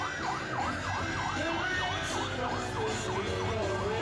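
Fire engine siren on a fast yelp, about four falling sweeps a second, from an airport crash tender (Rosenbauer Panther) in a parade. The yelp weakens and dies away near the end.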